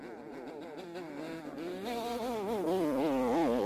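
Dirt bike engine revving hard on a steep climb, its pitch swinging up and down again and again under the throttle, growing louder as the bike comes close, then dropping away near the end.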